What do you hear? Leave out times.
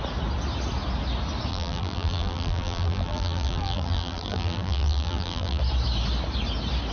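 Small birds chirping repeatedly over a steady low background rumble.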